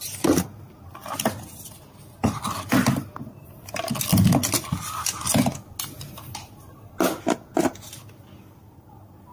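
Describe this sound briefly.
Hands handling the plastic monitor, sun visor and cable of a fish camera kit in its fabric case: irregular bursts of rustling, scraping and clicking, with a few quiet gaps.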